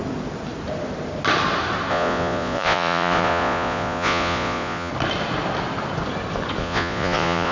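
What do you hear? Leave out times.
Badminton rally: sharp racket-on-shuttlecock hits at irregular intervals, echoing in a large hall.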